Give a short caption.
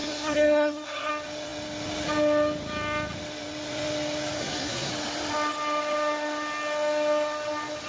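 Chinese-made CNC wood router spindle whining at a steady pitch while its bit carves a profile into a wooden panel.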